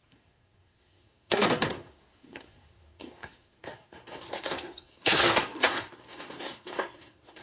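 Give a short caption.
Metal parts and tools handled on a metal workbench: scattered knocks and clunks.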